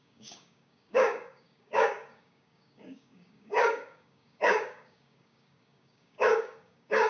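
Boxer dog barking: six loud barks in three pairs, the two barks of each pair under a second apart.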